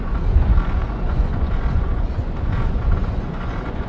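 Wind noise on the microphone of a camera riding on a moving bicycle: an uneven low rumble, with tyre noise from the paved cycle path.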